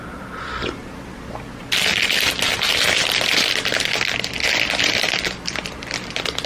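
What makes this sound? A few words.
plastic wrapper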